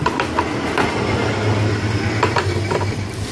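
Scattered small clicks and taps of hard plastic and metal parts as a mirror is handled and fitted at a scooter's handlebar end, over a low steady hum.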